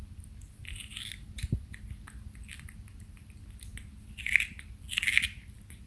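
Baby macaque biting and chewing a piece of raw cucumber in short wet crunches, the loudest bites coming about four and a half seconds in.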